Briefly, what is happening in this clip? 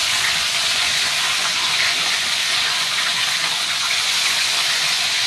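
Fish frying in hot oil in an aluminium wok, a steady sizzle, with a metal spatula knocking and scraping against the wok a few times as the pieces are turned.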